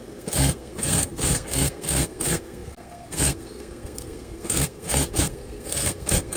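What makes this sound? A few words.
sewing machine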